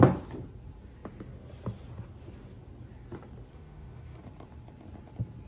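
A cardboard collector's box being handled: one sharp knock near the start, then a few faint taps and scuffs of card as the lid comes off and the black inner tray is lifted out.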